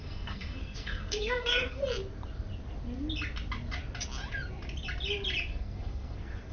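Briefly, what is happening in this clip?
Pet parrots, a budgerigar and an Indian ringneck parakeet, chirping and squawking in short bursts of quick high notes, about five bursts in all. A steady low hum runs underneath.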